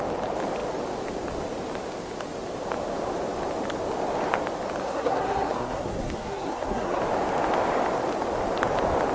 Hures-la-Parade, France - Wintry wind
A wintry wind in the firs. In the denuded lands, this morning is quite hostile.